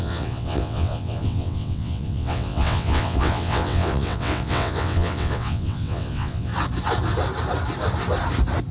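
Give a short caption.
A cloth rubbed by hand over the smooth black leather of a Blundstone 1448 Chelsea boot, in quick, uneven wiping strokes.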